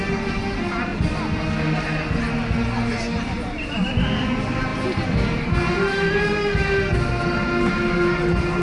Heping Park, Shanghai - Saxophone performances
Saxophone performances, community groups, Binaural recording, Zoom H6+ Soundman OKM II